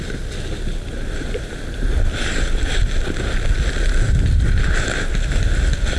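Footsteps crunching and rustling through dry leaf litter as the camera wearer moves quickly, with deep rumbling wind and handling noise on the body-worn camera's microphone. It gets louder about two seconds in.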